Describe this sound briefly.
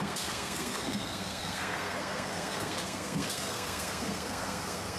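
Vertical form-fill-seal packing machine running: steady, dense mechanical noise with scattered clicks.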